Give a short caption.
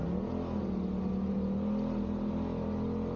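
Side-by-side UTV engine running at a steady, slightly varying throttle.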